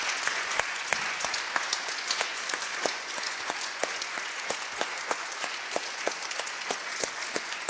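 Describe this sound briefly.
Audience applauding: a dense patter of many people clapping.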